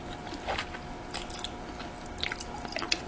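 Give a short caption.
Soft close-miked chewing of grilled pork trotter meat, with scattered small mouth clicks and smacks.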